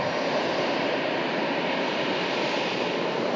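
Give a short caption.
Airbus A320-214's CFM56-5B turbofan engines running at low taxi thrust, a steady, even jet noise as the airliner taxis.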